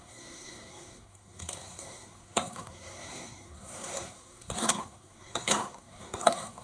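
A spoon stirring thick banana bread batter in a glass mixing bowl, with irregular scrapes and clinks of the spoon against the bowl's sides and bottom.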